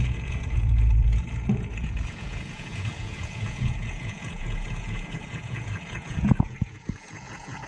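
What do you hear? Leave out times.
Old brake fluid being sucked out of a car's brake master cylinder reservoir through a thin plastic tube, giving a continuous liquid slurping and gurgling.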